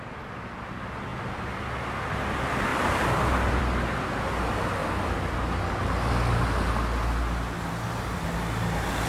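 Road traffic passing by, its noise swelling and fading about three times as vehicles go past.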